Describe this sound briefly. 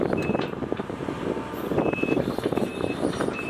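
Case CX130D long-reach excavator working, its diesel engine running under load with the hydraulics moving the boom and bucket.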